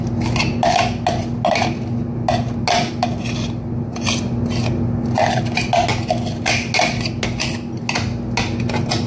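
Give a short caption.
Irregular clinks and knocks of a plastic food-chopper bowl being tapped against the rim of a ceramic bowl to shake loose blended cauliflower rice stuck inside. There are many short knocks at an uneven pace, over a steady low hum.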